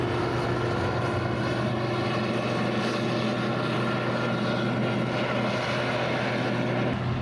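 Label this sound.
combine harvester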